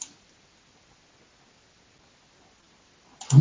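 Computer mouse clicks advancing a slide: two quick clicks just after the start, then near silence, then another pair of clicks near the end.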